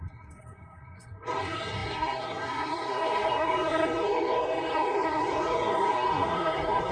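Diesel locomotive's multi-chime air horn sounding one long steady blast for a grade crossing. The blast starts about a second in and cuts off near the end, over wind rumbling on the microphone.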